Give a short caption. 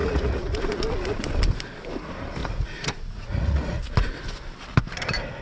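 Mountain bike rolling over a rough, wet trail, with constant rattles and knocks from the bike and a few heavier low thumps. A wavering buzz comes and goes over the top.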